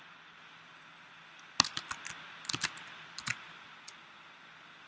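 A few sharp computer keyboard keystrokes and clicks, in small quick clusters between about two and four seconds in, over faint steady hiss.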